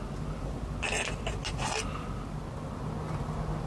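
Brush scratching and tapping as yellow ochre paste is dabbed onto small, thin silver bezel caps: a short scratchy stroke about a second in, then a sharp click and a second, softer one, over a faint steady hum.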